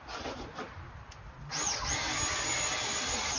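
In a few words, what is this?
pressure washer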